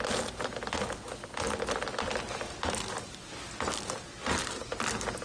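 Buttered hands pressing and patting marshmallow-coated chocolate rice cereal into a plastic pan. The puffed cereal crackles and crunches under the palms, with irregular pats, one or two a second.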